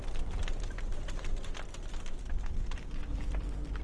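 Brush pile fire of dead trees and branches crackling with scattered sharp pops, under a loud, steady rumble of wind on the microphone.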